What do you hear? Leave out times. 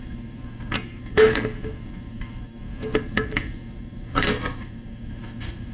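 Scattered clicks and knocks from handling a wall panel and a tube of mounting adhesive.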